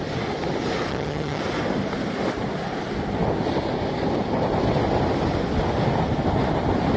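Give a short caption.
Wind buffeting the microphone over the wash of choppy water, with gusts now and then.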